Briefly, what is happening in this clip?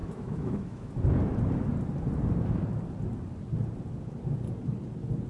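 Thunderstorm: thunder rumbling over steady rain.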